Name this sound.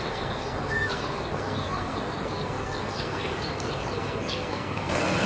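outdoor ambience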